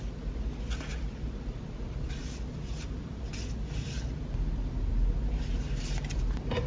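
Small paper cards being handled and fanned out, giving short soft rustles, then a few sharper clicks near the end as the card stack is set into a metal tin.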